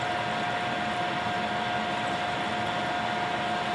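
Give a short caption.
A few sharp metal clanks as a chuck key works the lathe chuck.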